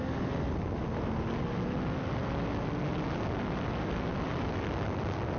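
Suzuki Hayabusa's inline-four engine pulling hard under acceleration, its pitch climbing through the first half, then buried under a heavy, steady rush of wind noise as the bike reaches highway speed.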